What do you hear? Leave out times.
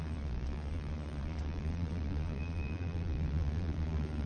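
Busy city street ambience on a wet day: a steady low rumble of traffic noise.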